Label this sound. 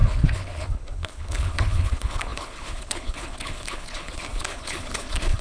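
handling noise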